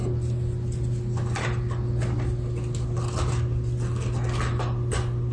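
A few faint clicks and taps from a laptop motherboard being handled and lifted in its plastic chassis, over a steady low hum.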